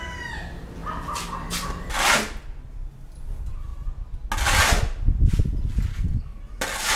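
A steel shovel scraping across a concrete floor while turning a heap of dry-pack mortar of cement and sand, three scrapes about two and a half seconds apart. A rooster crows in the background near the start.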